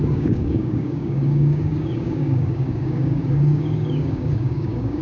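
Steady low rumble of distant road traffic, with a few faint high bird chirps.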